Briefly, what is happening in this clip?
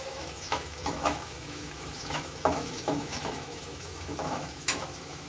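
Chopped vegetables sizzling in hot oil in a metal kadai, with frequent irregular scrapes and clacks as a spatula stirs them against the pan.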